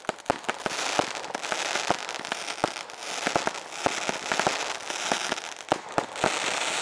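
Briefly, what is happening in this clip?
Professional fireworks display: a dense, continuous volley of rapid bangs and crackling.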